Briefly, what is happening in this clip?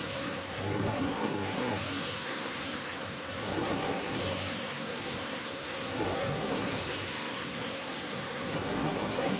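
A rug-cleaning machine's motor running steadily.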